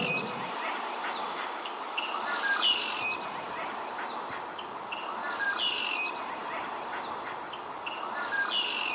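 Tropical forest ambience: a steady high insect hum with a bird repeating a short falling call about every three seconds, among fainter chirps.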